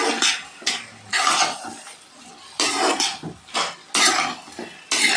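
Metal spatula scraping and clanking against a kadhai while stirring a thick spiced vegetable mash, in about a dozen irregular strokes.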